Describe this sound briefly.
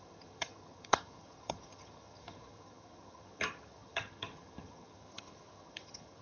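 Plastic K'nex pieces snapping together.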